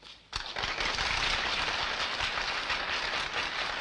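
Audience applause: a crowd breaks into dense clapping about half a second in, after a pause in the speech, and keeps it up steadily.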